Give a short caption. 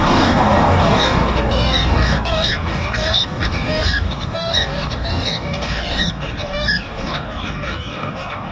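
Many black-legged kittiwakes and common gulls calling over and over.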